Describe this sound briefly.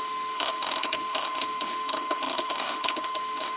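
Typing on a computer keyboard: quick runs of sharp key clicks in bursts, with a few short pauses. A faint steady hum lies underneath.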